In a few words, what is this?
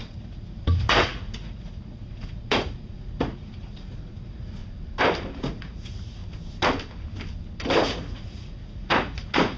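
toy impact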